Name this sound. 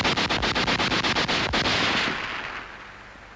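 submachine gun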